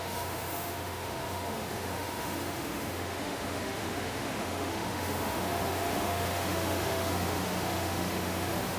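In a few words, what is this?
welder generator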